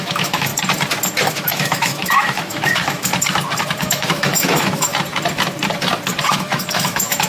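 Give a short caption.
Small dog walking on a running treadmill: rapid clicking of its claws on the moving belt, with its metal chain collar jingling.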